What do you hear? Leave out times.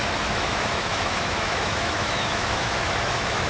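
Steady outdoor rushing noise with a low hum that wavers slightly in pitch, and no distinct events.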